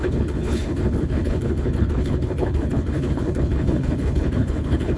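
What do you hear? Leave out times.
Shipman 28 sailboat's auxiliary engine running steadily while motoring, a low even drone.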